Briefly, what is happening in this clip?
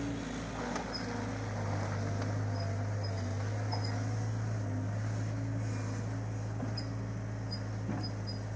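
Scat Trak 1300 HD skid steer loader's engine running steadily as the machine drives and works its bucket.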